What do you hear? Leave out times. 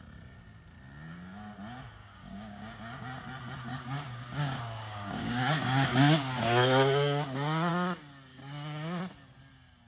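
KTM 150 SX two-stroke dirt bike engine revving up and down as it is ridden.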